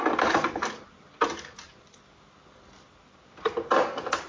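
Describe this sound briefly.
A small screwdriver turning screws out of a plastic robot-vacuum housing: quick runs of small clicks and creaks, like typing.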